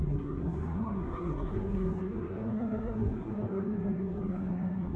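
2022 Subaru BRZ's 2.4-litre boxer four-cylinder engine pulling under acceleration, heard from inside the cabin. Its note climbs slowly, dips in pitch a little past three seconds in, then holds, over steady road noise.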